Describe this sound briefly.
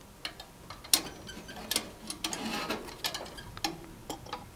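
Flat-headed screwdriver and push-on spade connectors clicking and scraping against the terminal block of a ceramic hob's radiant hotplate element as the connectors are prised off. Irregular small clicks.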